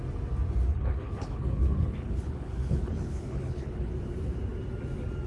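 Interior rumble of a Francilien (Z 50000) commuter train on the move, heard from inside the passenger car: a steady low rumble with faint thin whines and a few light clicks.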